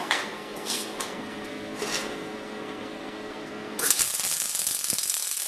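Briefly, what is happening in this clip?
Arc welding on steel tubing.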